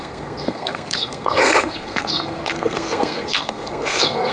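A person chewing a mouthful of soft rolled omelette close to the microphone, with irregular wet mouth clicks and smacks.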